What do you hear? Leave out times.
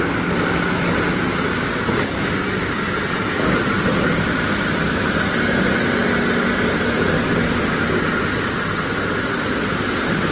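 A motorized rug-cleaning machine running steadily, a continuous mechanical hum with a noisy wash over it.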